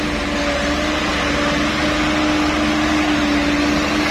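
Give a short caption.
Diesel engine of a Mitsubishi Colt Diesel light truck pulling under heavy load as the laden truck climbs a soft muddy slope.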